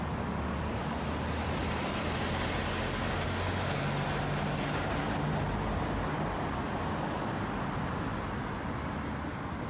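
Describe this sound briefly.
A van passing on the wet road below.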